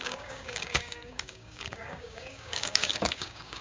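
Foil Pokémon booster pack wrapper crinkling as it is handled: quiet, irregular crackles.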